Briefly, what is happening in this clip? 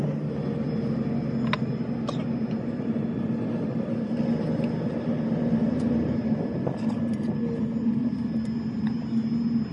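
A machine running steadily: an even low hum with a few sharp clicks scattered through it.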